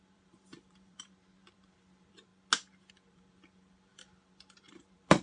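Stainless steel nesting camp cups clicking and scraping against each other as they are handled, with a sharp metallic click about two and a half seconds in and a louder clatter near the end as the cup set is put down on the table.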